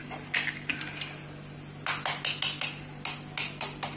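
A table knife tapping an eggshell again and again to crack it. There is one click about half a second in, then a quick run of sharp taps, about four or five a second, from about two seconds in.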